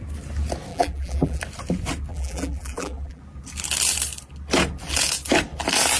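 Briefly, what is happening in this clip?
Hands squeezing and kneading slime, making a dense run of sharp wet clicks and pops as trapped air is pressed out.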